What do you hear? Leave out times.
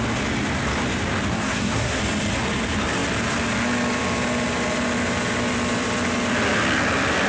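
A full start line of motocross bikes running together, the riders holding and blipping their engines' revs at the gate.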